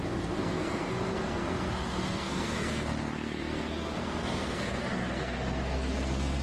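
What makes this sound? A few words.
vehicle engine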